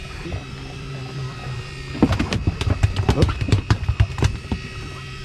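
Steady hum of the boat's motor running, with about two seconds of rapid, irregular clicking and knocking from the rod and reel being worked at the rail, starting a little past two seconds in.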